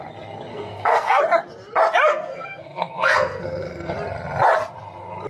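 Two dogs barking and growling at each other: about four short, sharp barks, with a low growl running between the last ones.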